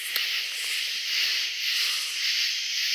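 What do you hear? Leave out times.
Night-time insect chorus: a steady, high-pitched buzzing shimmer with faint pulsing, and a few soft knocks.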